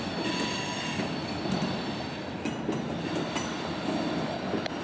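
Freight train of autorack cars rolling past: a steady rumble of steel wheels on rail, with a few sharp clanks in the second half and a faint steady high tone from the wheels.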